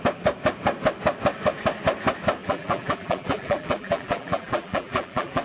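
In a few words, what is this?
steam engine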